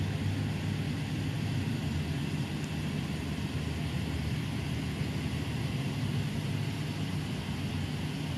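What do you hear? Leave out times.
Pickup truck engine idling, a steady low hum.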